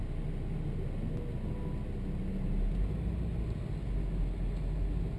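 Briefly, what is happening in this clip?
Volvo S60R's turbocharged five-cylinder engine and tyres on dirt heard from inside the cabin, a steady drone while driving slowly round a parade lap.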